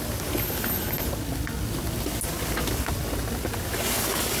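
Steady low background hum with a few light clicks and ticks scattered through it, and a brief rise of hiss near the end.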